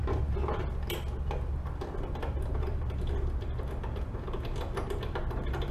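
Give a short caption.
Socket ratchet clicking in quick, irregular runs as two 10 mm nuts are snugged onto a lower fairing's captive bolts.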